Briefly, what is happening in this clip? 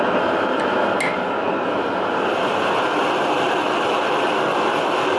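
Propane torch burning with a steady, even rush of flame as it heats a steel anvil.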